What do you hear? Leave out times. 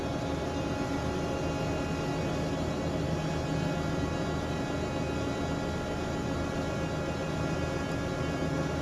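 Steady machinery hum of a ship's engine room, an even drone with many held tones that does not change.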